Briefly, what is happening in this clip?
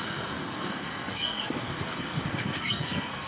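A flock of gulls calling overhead, several short high calls at a time in clusters.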